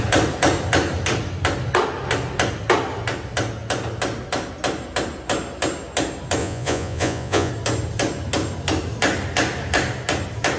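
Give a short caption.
Hammer striking the arm of a tripod turnstile at its hub.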